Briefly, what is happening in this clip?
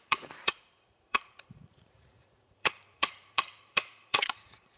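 Knife being batoned down through a small upright stick on a wooden stump.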